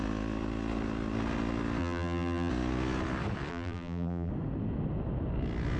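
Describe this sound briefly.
Dirt bike engine running while riding.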